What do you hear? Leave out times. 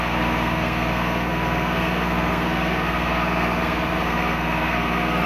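Motorboat engine running steadily under way, heard close up from inside the boat's cabin: an even, unchanging engine hum.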